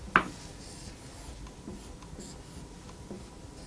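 Felt-tip marker drawing on a whiteboard: one sharp tap about a third of a second in as the tip meets the board, then faint, scattered scratchy strokes.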